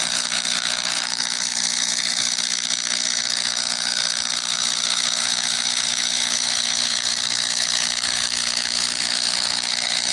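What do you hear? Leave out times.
Handheld electric vibration massager (a Hit Massage) running with a steady motor buzz, its tip pressed against the skin of the face to give fine vibration.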